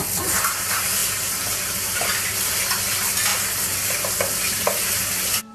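Wet, squelching mixing noise of a plastic-gloved hand rubbing kimchi paste of red pepper, radish and carrot strips into salted napa cabbage leaves, with small scattered ticks; it stops abruptly near the end.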